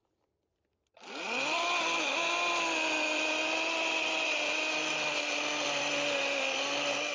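Cordless Champion chainsaw starting about a second in, its electric motor whining up to speed, then running steadily as the chain cuts down into thick pond ice, its pitch sagging slightly under the load.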